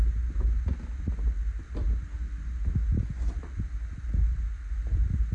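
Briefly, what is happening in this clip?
Low rumble and irregular soft thuds of a handheld phone being carried through a room: footsteps and handling noise on the microphone.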